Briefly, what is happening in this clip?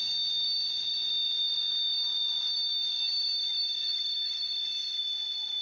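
Intermodal freight cars (double-stack container well cars and trailer flatcars) rolling past, their steel wheels squealing in several long, steady high-pitched tones over the continuous rumble of the train.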